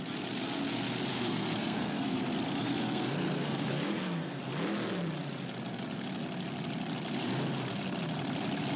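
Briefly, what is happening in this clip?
A modified pulling tractor's engine running loud at high revs.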